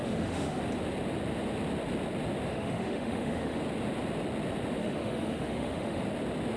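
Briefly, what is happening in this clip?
Aeroprakt A22 Foxbat light aircraft in cruising flight: the drone of its engine and propeller mixed with wind rushing over the wing-mounted camera, steady and unchanging.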